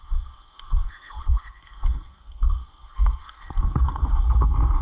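Footsteps through dry grass with gear jostling on the walker's body, a low thump about twice a second. The thumps come faster and louder in the last second or so as the pace quickens.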